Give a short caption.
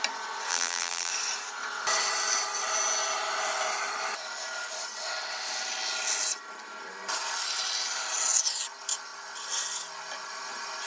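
Band saw running and cutting a curved line through a pine board: a steady motor hum under the rasp of the blade in the wood.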